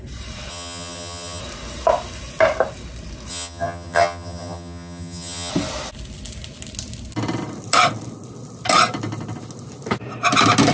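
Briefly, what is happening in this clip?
Corn pancake batter sizzling in a little butter on a hot comal.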